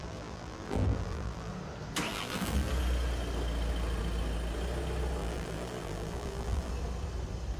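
A sharp bang about half a second in, then a motor vehicle's engine running with a steady low rumble close by.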